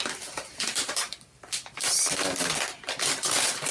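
A snack-chip bag crinkling and crackling as it is handled, in irregular runs with a short pause about one and a half seconds in.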